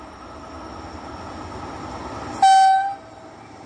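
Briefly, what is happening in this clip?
Double-headed E403 electric locomotives hauling an Intercity Notte night train, growing louder as they approach.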